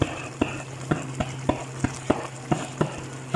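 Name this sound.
simmering stew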